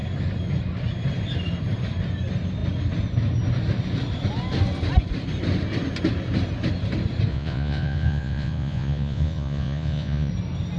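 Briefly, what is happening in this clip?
Spinning kiddie carnival ride running, a steady low rumble from its drive machinery, with scattered clicks and brief high squeaks.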